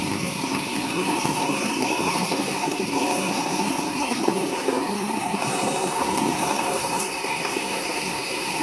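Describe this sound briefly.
JCB 3DX Xtra backhoe loader's diesel engine running under load as the backhoe arm digs out and lifts a large clod of earth, with rattling from the machine.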